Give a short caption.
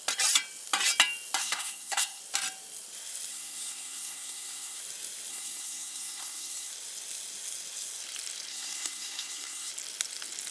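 Food frying in oil in a cast iron skillet on a camp stove: a steady crackling sizzle.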